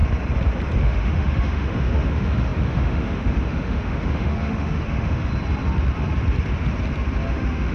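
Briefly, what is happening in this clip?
HO-scale model train rolling along the track, heard from a camera riding on one of its flatcars: a steady, even rumble and rattle of the wheels on the rails, with a faint steady whine over it.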